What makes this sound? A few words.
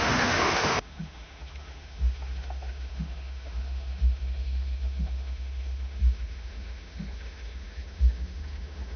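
water filling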